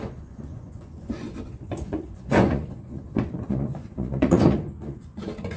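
Handling knocks and clatter at a bandsaw: the upper blade guide is slid down and a wooden board is shifted on the metal table. Several separate knocks, the loudest about two and a half and four and a half seconds in.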